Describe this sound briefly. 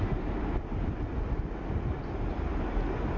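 Railway coaches of a departing excursion train rolling away over jointed track and points, a steady rumble of wheels on rail that slowly fades as the train draws off.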